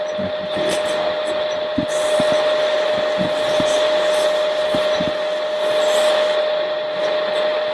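Electric drive motors and gearing of radio-controlled model construction machines running with a steady high whine, over scattered light knocks.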